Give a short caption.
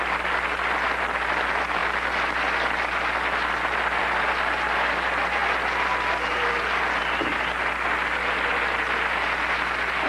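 Studio audience applauding steadily, with a low steady hum underneath.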